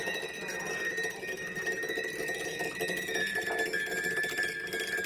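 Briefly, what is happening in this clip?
Small sex-toy vibrator resting on the high strings of a baby grand piano, buzzing against them and setting them ringing in sustained, bell-like tones.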